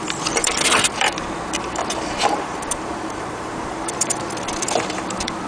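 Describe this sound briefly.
Metal clock parts being handled: irregular clicks, knocks and rattles from a wall clock's brass movement and brass weight shells.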